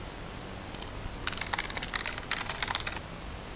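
Typing on a computer keyboard: two quick clicks about half a second in, then a rapid run of keystrokes lasting nearly two seconds, and a single faint click near the end.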